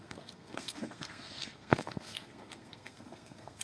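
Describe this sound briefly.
Puppy lapping milk from a glass bowl with small wet clicks.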